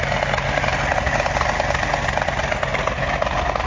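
1970 Dodge Challenger R/T's 440 Magnum V8 idling steadily through its dual exhaust.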